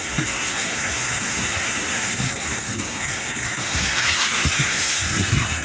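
Ocean surf washing in around a pier's wooden pilings: a steady rush of breaking and sloshing water that swells a little about two-thirds of the way in.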